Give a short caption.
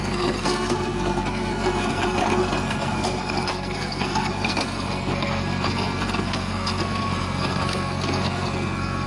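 Mahindra compact tractor's diesel engine running steadily as it drags a box blade over a gravel driveway, with the scraping and crunching of gravel and stones under the blade.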